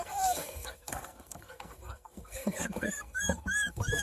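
Four-week-old beagle puppies whining and squealing in short, high-pitched cries, several a second, starting about three seconds in.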